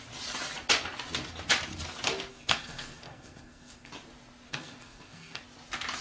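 Loose sheets of paper rustling as they are handled and leafed through, with a few sharper crackles.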